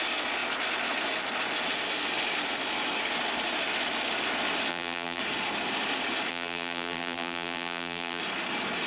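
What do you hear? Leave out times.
A small homemade chain-driven rail cart (draisine) running along the track, its wheels clattering steadily on the rails.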